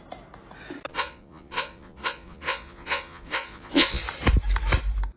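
Fingers clicking on the metal lid of a small cat-food tin, sharp clicks about two a second, followed by a louder burst of thumps and rustling that cuts off suddenly.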